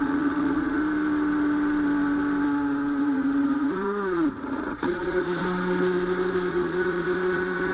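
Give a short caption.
Twin brushless electric motors of an RC model speedboat whining steadily at speed, with water splashing over the hull.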